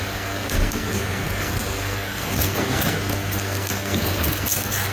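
Box cutter slitting the packing tape on a cardboard shipping box: faint, irregular scratching and a few short clicks, over a steady low hum.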